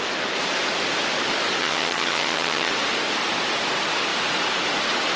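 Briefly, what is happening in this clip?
River rapids.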